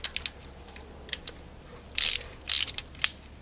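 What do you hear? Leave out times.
Socket ratchet clicking as the rocker-arm bolts on a Jeep 4.0 cylinder head are loosened.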